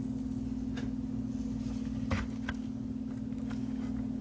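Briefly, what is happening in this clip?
Potting mix rustling and small plastic clicks and taps as hands move soil around a plastic tray and scoop it into a clear plastic cup.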